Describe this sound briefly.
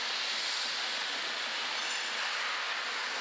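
Steam locomotive moving slowly over the tracks with a loud, steady hiss of escaping steam and no separate exhaust beats.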